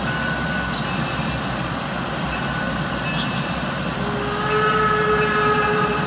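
Distant train: a steady low rumble, with its horn sounding one held chord of several notes from about four and a half seconds in, lasting about a second and a half.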